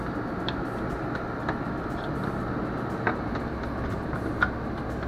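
Arctic King WPPD14CR8N portable air conditioner running, a steady rush of air and fan noise with a faint whine. A few light taps sound as the plastic window vent panel is handled.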